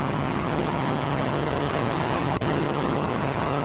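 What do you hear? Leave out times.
Steady noise of expressway traffic, many cars passing continuously beneath a pedestrian bridge.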